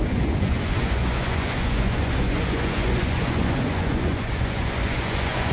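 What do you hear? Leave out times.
Loud wind buffeting the microphone, mixed with the steady rush of the swollen, churning floodwater of the river.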